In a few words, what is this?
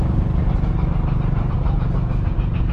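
gas engine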